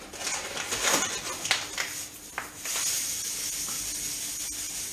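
Granulated sugar being poured from a cup into a dish on a kitchen scale: a few light taps, then a soft, steady hiss of running grains for about two seconds in the second half.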